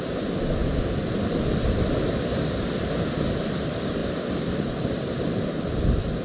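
Strong gusty wind buffeting the microphone, a low rumbling rush that swells about half a second in, with a brief stronger gust near the end.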